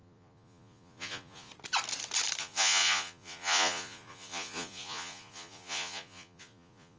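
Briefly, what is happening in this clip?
A foil trading-card pack wrapper being torn open and crinkled by hand.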